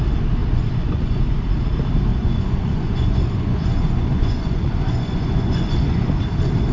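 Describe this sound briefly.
Steady low rumbling ambient noise of an open-air airport drop-off curb, with cars standing and moving along the kerb.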